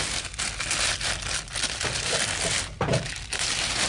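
Clear plastic bag crinkling and rustling as it is pulled off an electric wet polisher, with a louder patch of rustling about three seconds in.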